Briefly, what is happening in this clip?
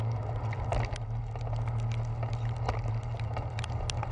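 A bicycle riding on wet pavement in heavy rain, heard through a handlebar-mounted action camera: a steady low rumble of wind and road vibration, with scattered sharp ticks throughout.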